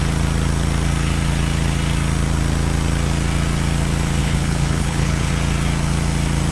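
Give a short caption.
Wood-Mizer LT15 band sawmill running, its engine held steady while the band blade saws through a cedar log.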